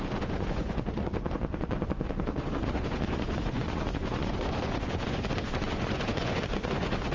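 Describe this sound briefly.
Bell UH-1 Huey helicopter in flight, heard from inside its cabin: a loud, steady rush of engine and rotor noise mixed with wind buffeting the microphone.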